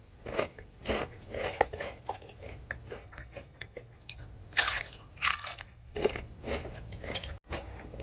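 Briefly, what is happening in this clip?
Pringles potato crisps being bitten and chewed close to the microphone.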